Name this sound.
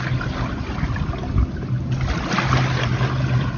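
water lapping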